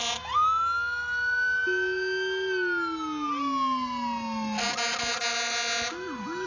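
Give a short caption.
Several fire-truck sirens sounding at once as the engines pass.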